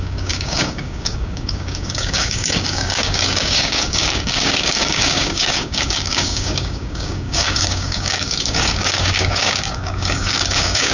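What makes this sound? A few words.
plastic bag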